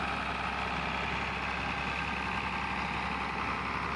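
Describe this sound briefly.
Engines of several vintage farm tractors running as a line of them drives up and past.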